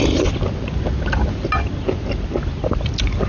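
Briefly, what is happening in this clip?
Close-up eating sounds of a person eating instant noodle soup with mushrooms.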